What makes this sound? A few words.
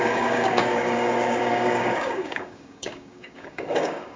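stand mixer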